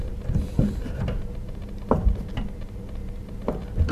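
A screwdriver working a screw in a dryer motor's mounting bracket: a few scattered light clicks and taps at irregular intervals over a faint steady hum.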